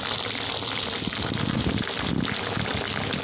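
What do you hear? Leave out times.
Cauliflower curry (fulkopi ko jhol) simmering in a wok: a steady sizzling hiss full of small bubbling pops.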